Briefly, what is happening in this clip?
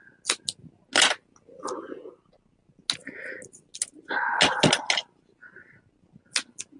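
Scissors and craft pieces handled on a cutting mat: a scattering of sharp clicks and taps, several in quick clusters, with brief muffled sounds between them.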